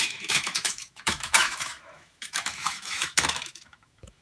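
Plastic toy playset pieces rattling and clattering as they are worked at speed, in three quick runs of dense clicks, then a few single clicks near the end.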